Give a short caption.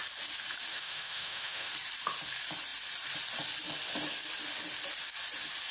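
Chopped green beans, carrot and onion sizzling in hot oil in a pressure cooker pan while a spatula stirs and scrapes through them. It is a steady sizzle under irregular scraping, with a couple of light taps.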